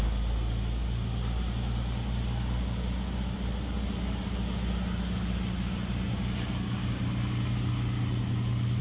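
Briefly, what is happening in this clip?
Steady low drone of ship engines.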